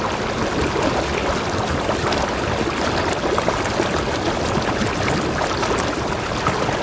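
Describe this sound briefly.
Mountain stream pouring in a small cascade between boulders into a rock pool: a steady rush and splash of water.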